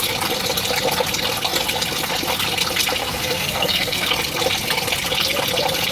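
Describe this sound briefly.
Steady sound of running water, an even rush and splash that does not change.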